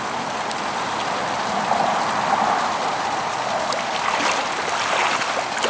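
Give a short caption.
Steady rush of flowing creek water.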